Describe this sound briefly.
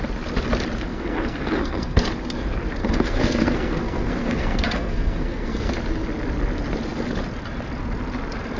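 Mountain bike riding down a dirt trail: steady tyre and wind noise with a low rumble, and the bike rattling and knocking over bumps.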